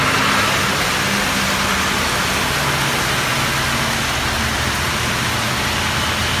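Steady heavy rain hissing down, with cars and a motorbike driving along the wet street; the low hum of engines grows stronger about four seconds in.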